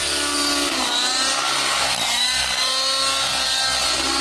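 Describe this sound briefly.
Rave 90 nitro radio-controlled helicopter flying aerobatics: the glow engine's buzz and the rotor, with the pitch sweeping up and down over and over as the model is thrown through its manoeuvres.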